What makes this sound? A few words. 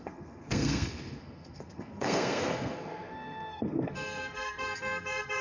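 fireworks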